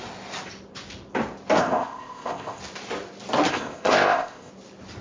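Kitchen handling sounds: a few short knocks and rustles as things are moved about at the stove, the loudest about three and a half seconds in.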